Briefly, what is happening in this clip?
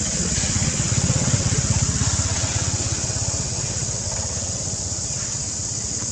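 A passing motor vehicle's engine.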